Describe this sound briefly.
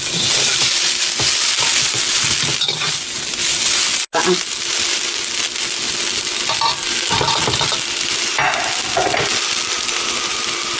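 Noodles stir-frying in a hot wok: a steady sizzle, with metal spatulas scraping and clacking against the wok as the noodles are tossed.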